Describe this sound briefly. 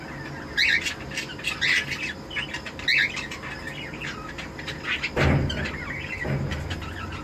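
Cockatiels chirping: short, separate chirps scattered throughout.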